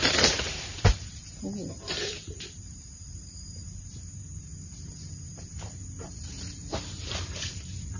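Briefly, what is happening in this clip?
Insects chirring steadily in a high, even drone.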